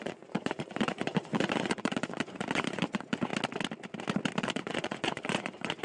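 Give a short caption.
Mountain bike and its handlebar phone mount rattling and knocking while riding over rough, bumpy grass: a dense, irregular clatter.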